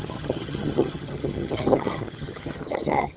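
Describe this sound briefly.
Indistinct talking.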